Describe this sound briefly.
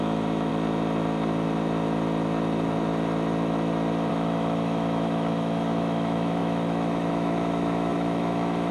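Suzuki GSX-S150's single-cylinder four-stroke engine running through its stock exhaust, a steady engine note whose pitch drifts gently down and back up.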